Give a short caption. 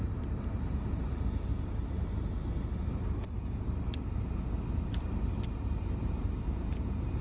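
Ford van's engine running at idle, heard from inside the cab as a steady low rumble.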